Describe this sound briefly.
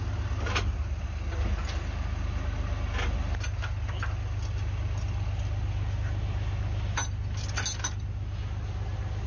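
Heavy truck engine idling steadily with a deep low rumble, while steel tow chains clink and rattle now and then as they are handled.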